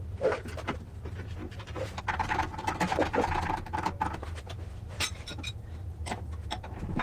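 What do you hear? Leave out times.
Steel hydraulic fittings being handled, screwed into a hydraulic valve block and tightened with a wrench: scattered metal clicks, taps and scrapes, with several clusters of rapid clicking.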